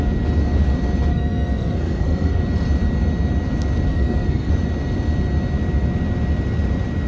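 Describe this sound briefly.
Boeing 787-10 airliner's jet engines during takeoff: a loud, steady low rumble with a steady high whine on top, slowly getting quieter.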